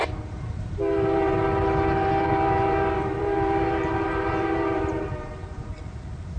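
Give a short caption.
Locomotive air horn blowing a series of long blasts for street crossings, one blast louder with train rumble under it. Between the first two long blasts, a different horn gives three short blasts.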